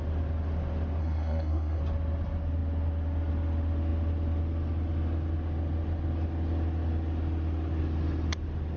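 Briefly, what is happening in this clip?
Steady low rumble of a passenger minivan driving along, heard from inside the cabin, with a few light clicks.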